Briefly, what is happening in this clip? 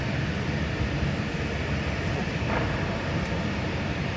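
Steady low rumble with a hiss.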